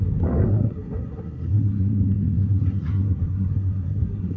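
1959 Ford F-250 pickup's engine idling shortly after a cold start, a steady low rumble. It swells briefly about half a second in, then settles back to an even idle.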